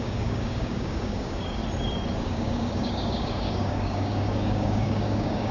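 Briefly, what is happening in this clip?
Steady outdoor background hum picked up by a wildlife camera microphone.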